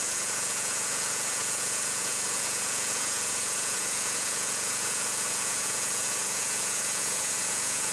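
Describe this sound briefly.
Homemade car-wheel bandsaw mill driven by an 11 HP engine, running at raised revs while its blade cuts a log lengthwise. The engine drone is steady throughout, with a constant high hiss over it.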